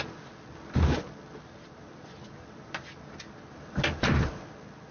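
A few separate thumps and knocks: a loud one about a second in, two light ticks near three seconds, and a loud double thump just after four seconds.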